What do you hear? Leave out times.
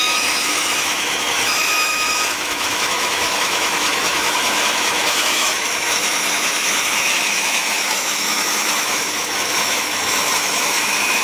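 Bandsaw running steadily as its blade rips a board of wood along the fence, a continuous hiss of cutting with the motor hum underneath.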